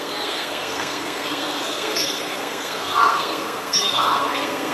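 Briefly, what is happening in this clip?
Wild birds calling.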